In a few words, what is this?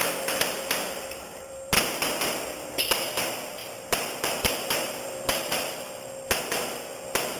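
pistol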